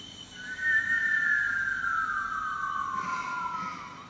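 Men whistling together, one long note that falls slowly in pitch over about three seconds, two slightly different pitches running side by side.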